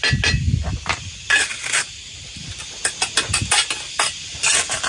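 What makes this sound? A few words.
tool strikes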